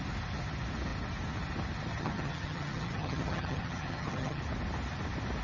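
Thames Clipper catamaran under way: a steady low engine drone with rushing water and wind noise.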